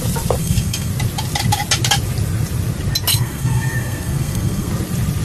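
A wooden spatula stirring and scraping spice paste frying in a nonstick wok. Sharp taps of the spatula on the pan come mostly in the first half, over a steady low hum.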